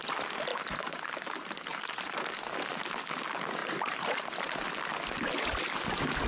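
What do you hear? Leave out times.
Packraft paddle strokes splashing in the river, with light rain pattering on the water.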